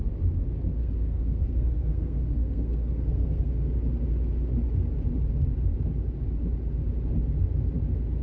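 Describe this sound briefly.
Steady low rumble of a car driving on a wet road, heard from inside the cabin.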